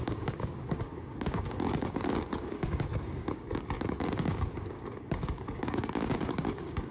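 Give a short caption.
Fireworks going off in quick succession, loud bangs and crackling overlapping without a break.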